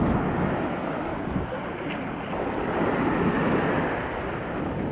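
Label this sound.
ocean waves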